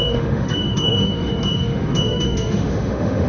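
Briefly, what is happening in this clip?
A wind chime tinkling irregularly, one high bell-like note struck again and again at uneven intervals.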